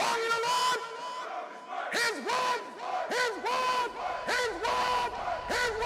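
A group of voices shouting, a string of short loud cries one after another.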